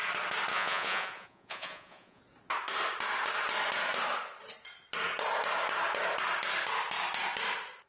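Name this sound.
hammer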